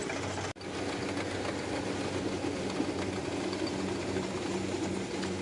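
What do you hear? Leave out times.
Rice combine harvester running steadily with a constant mechanical hum as it cuts and threshes lodged rice.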